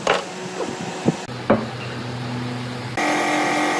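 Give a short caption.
Wood chisel splitting chips off a turned wooden sphere.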